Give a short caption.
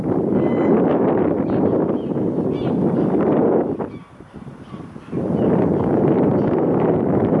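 Gusty wind buffeting the microphone in a steady rush.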